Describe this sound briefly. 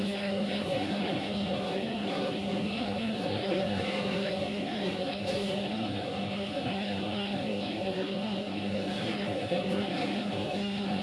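Światowit M4 impeller washing machine running a wash: its EDA SED-110-4 capacitor-run motor hums steadily while the impeller churns the water and clothes in the tub.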